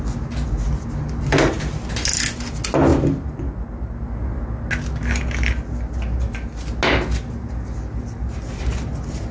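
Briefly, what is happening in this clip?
Scattered knocks and clicks of handling on a wooden tabletop: a wooden lamp piece and a plastic lamp socket with its cord being picked up, turned and set down.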